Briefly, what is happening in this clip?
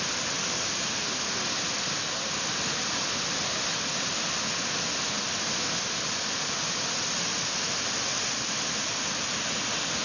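Burgess Falls, swollen with floodwater after a hard rain, pouring over its rock ledge: a loud, steady, unbroken rush of falling water.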